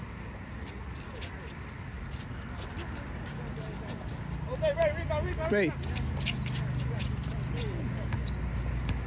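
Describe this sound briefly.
Men's voices talking here and there over a steady low rumble.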